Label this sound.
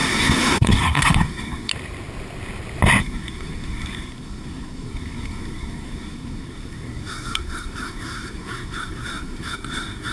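surf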